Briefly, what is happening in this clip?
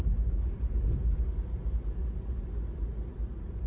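Car driving on a wet road, heard from inside the cabin.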